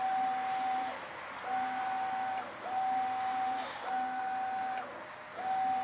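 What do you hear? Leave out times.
Mimaki GP-604 direct-to-garment printer printing, its print-head carriage sweeping back and forth across a t-shirt.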